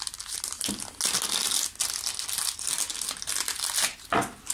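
Thin clear plastic bag crinkling as hands work a metal miniature out of it, in irregular rustling bursts that stop shortly before the end.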